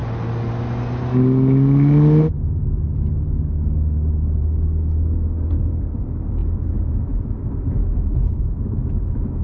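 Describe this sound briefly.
Volkswagen Golf GTI's turbocharged 2.0-litre four-cylinder running steadily.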